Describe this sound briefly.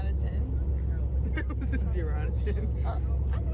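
Steady low rumble of a charter bus heard from inside the passenger cabin, with voices talking over it on and off.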